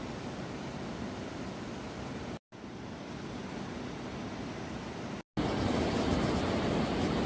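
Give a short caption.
Steady rushing of a mountain stream.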